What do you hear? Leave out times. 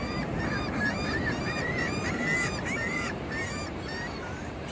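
Gulls calling over steady surf.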